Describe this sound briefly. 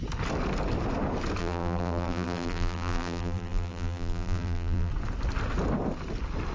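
Wind rushing over the microphone and the rumble and rattle of a mountain bike descending a dirt bike-park trail at speed, with many small knocks from the bike hitting bumps.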